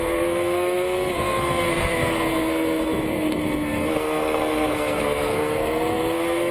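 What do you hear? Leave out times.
A 2007 Yamaha R6's inline-four engine heard at speed from on board.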